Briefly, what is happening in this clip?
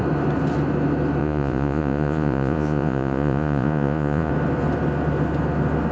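Steady in-flight cabin drone of an Airbus A320-214 airliner: the hum of its CFM56 turbofans and the rush of airflow past the fuselage, with a few faint clicks.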